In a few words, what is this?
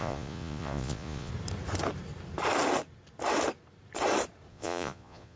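scraping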